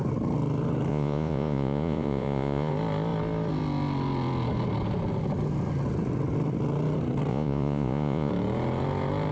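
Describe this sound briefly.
Racing lawnmower's engine under hard throttle.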